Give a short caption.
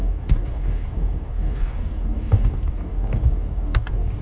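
Computer keyboard typing: irregular, scattered keystrokes over a steady low hum.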